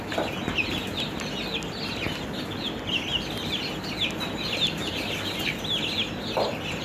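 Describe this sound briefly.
A flock of five-week-old chicks (Barred Plymouth Rocks, Golden Buffs and Easter Eggers) cheeping without pause, many short high peeps overlapping, over a steady low hum. A few sharp clicks stand out above the cheeping.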